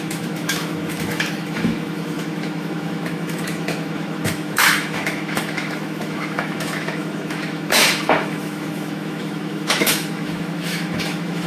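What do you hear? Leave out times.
Scattered sharp plastic clicks and knocks as the black plastic housing of a Nespresso coffee machine is handled and its side panel opened.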